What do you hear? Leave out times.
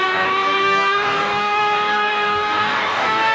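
Yamaha R6 inline-four with an Akrapovic full exhaust system, running hard at high revs on track.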